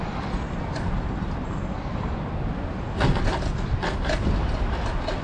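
Steady low wind rumble on a bicycle-mounted action camera's microphone. About three seconds in, a run of irregular clicks and rattles begins as the bicycle rolls over stone paving tiles.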